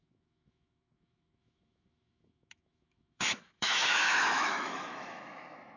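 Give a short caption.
FGM-148 Javelin missile fired from a Stryker's CROWS-J remote weapon station: a short sharp bang as the soft-launch motor ejects the missile.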